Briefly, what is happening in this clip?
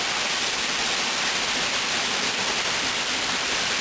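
Waterfall pouring over rock into a pool: a steady rushing of falling water.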